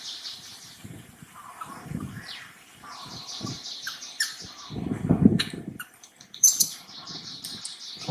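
Birds chirping in quick repeated trills, two long runs of high notes. Low thuds come and go underneath, the loudest about halfway through and again near the end.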